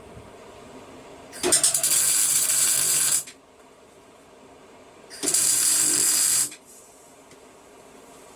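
MIG welder arcing in two short runs, the first about two seconds long and the second about a second and a half, each a steady loud crackle that starts and stops sharply: a steel tank-mounting post being welded onto a motorcycle frame.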